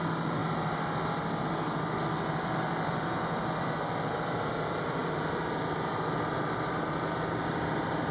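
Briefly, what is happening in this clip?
Detroit diesel engine of a 250 kVA generator set running steadily at a constant speed.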